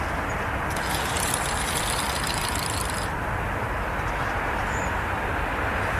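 Steady low outdoor rumble with no clear pitch. From about a half to two and a half seconds in, a brief high-pitched rattling whirr sounds over it.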